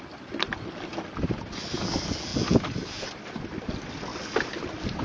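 Wind buffeting the microphone on a small open fishing boat at sea, with water sloshing against the hull and a few short knocks.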